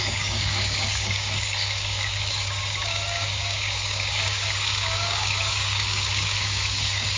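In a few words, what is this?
running water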